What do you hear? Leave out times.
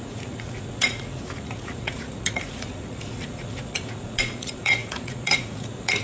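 Metal spatulas clinking and scraping on a chilled cold-stone plate as ice cream is mixed and worked.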